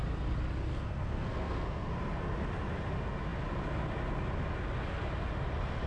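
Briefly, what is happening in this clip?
Steady rush of wind over the microphone with road and traffic noise, heard from a motorbike riding through city traffic. The low rumble is heaviest, and a faint engine or vehicle tone passes through now and then.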